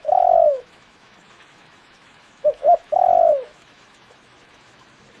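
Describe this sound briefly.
Spotted dove cooing: three short coo phrases.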